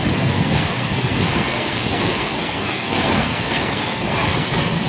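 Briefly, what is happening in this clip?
Grand Geyser erupting: a steady rushing and splashing of its water column jetting up and falling back.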